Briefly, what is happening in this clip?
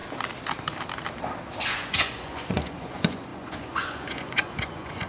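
Irregular light clicks and taps of wire leads and plugs being handled on a board of carbon resistors.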